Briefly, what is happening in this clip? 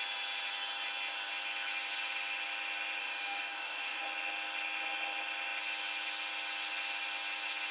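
AL960 metal lathe running under power, turning a Morse taper on a 4140 steel shaft. It gives a steady mechanical whine made of several steady tones.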